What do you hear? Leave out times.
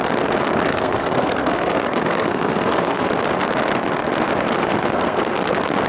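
Go-kart engine running at speed on the track.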